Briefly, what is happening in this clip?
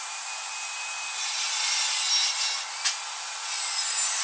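Handheld angle grinder with a cut-off disc cutting through rusty steel square pipe.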